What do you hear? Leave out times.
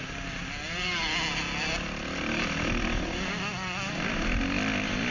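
Motocross dirt bike engine heard close from the rider's helmet, revving up and falling back over and over as it is ridden hard round the track.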